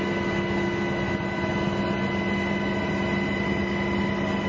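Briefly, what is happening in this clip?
Steady drone of the aircraft carrying the camera: engine noise heard from on board, with several constant whining tones and no change in pitch.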